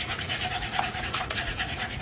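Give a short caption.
Beaten egg being stirred quickly with chopsticks in a non-stick frying pan.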